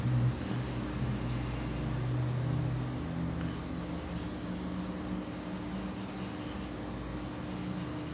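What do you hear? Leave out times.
Graphite pencil scratching on drawing paper in repeated short strokes, over a steady low hum.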